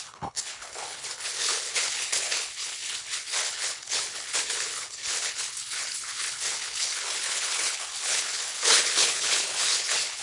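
Clear plastic packaging crinkling and crackling in the hands as a wrapped ring-light part is handled, a dense run of small crackles starting about a second in.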